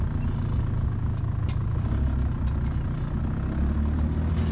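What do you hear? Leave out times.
Polaris 6x6 ATV engine: a few knocks and clicks.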